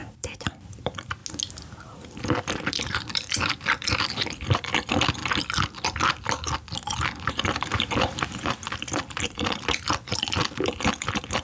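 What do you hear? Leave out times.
Wet chewing of raw yellowtail sashimi: soft, irregular smacking and squishing mouth sounds.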